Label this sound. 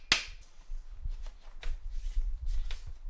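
hammer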